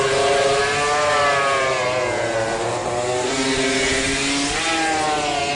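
Moto3 racing motorcycles' 250 cc single-cylinder four-stroke engines running hard on the track, several engine notes overlapping and rising and falling in pitch.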